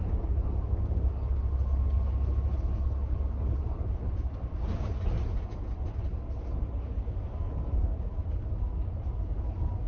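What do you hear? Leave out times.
Volvo B7TL Wright Eclipse Gemini double-decker bus under way, heard from inside on the upper deck.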